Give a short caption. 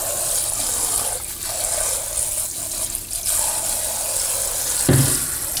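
Kitchen tap running into a bowl of rice as the rice is rinsed, a steady splashing of water.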